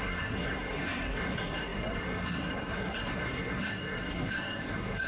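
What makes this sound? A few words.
freight train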